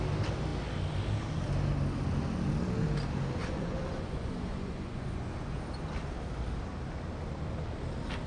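City street traffic: motor vehicle engines running, with a steady low engine rumble throughout and a few faint ticks.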